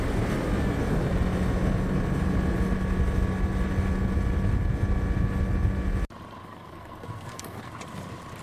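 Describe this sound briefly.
Water sloshing and splashing in a shallow creek with a few knocks.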